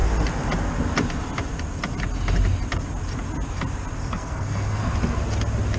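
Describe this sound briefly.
Scattered small clicks and taps of a steel switch panel and its toggle switches being handled and fitted into the plastic dash trim, over a steady low rumble.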